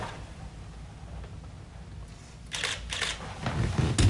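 DSLR camera shutter firing twice, a little before and just after three seconds in, with rustling handling noise and a thump near the end.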